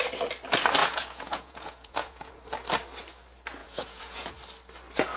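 A bag of dried buds being handled on a scale, its plastic crinkling and rustling in a run of irregular crackles.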